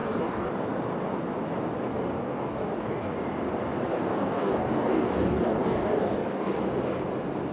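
Loud, steady city traffic noise: large road vehicles, including a bus, passing close by in a continuous rumble and rush.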